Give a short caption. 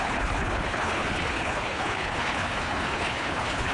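Steady rush of wind and water by the sea.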